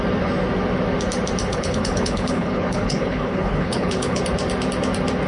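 Small plastic buttons on an LED ring light's inline remote clicked repeatedly to step through brightness and colour settings. There is a run of quick faint clicks about half a second in, a single click near the middle, and another run about three and a half seconds in.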